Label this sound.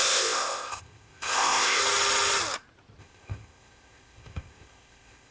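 rotary tool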